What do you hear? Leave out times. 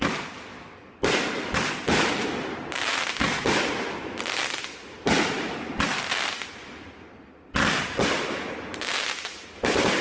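Fireworks grand finale: aerial shells bursting in quick succession, about a dozen sharp bangs at uneven intervals, each trailing off into a fading crackle before the next.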